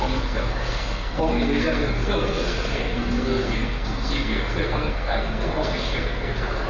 Museum of Contemporary Art, Taipei - Museum ticket hall